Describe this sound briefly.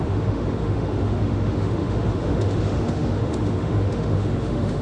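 Steady engine and road noise of a moving car heard from inside it, with a low drone throughout.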